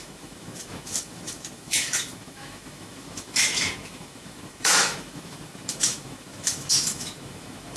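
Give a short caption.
Eggs being cracked one after another against the rim of a small bowl: sharp taps of shell on the bowl.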